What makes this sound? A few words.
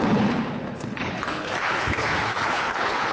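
applause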